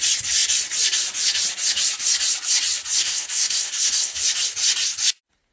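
Hand sanding of a linen micarta knife handle: abrasive paper on a sanding stick rubbed back and forth in quick, even, hissing strokes, about four a second, that stop suddenly near the end.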